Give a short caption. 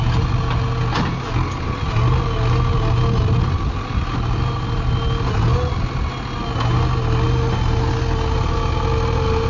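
JCB 3DX backhoe loader's diesel engine running steadily as the machine works, its pitch shifting now and then, with a steady whine over it and a few sharp clanks.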